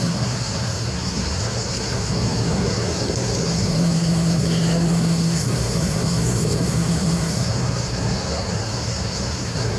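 Crickets chirping in a steady chorus over a low steady hum, which swells a little in the middle and then eases.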